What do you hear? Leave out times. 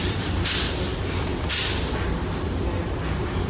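Scissors snipping through the lace of a wig cap.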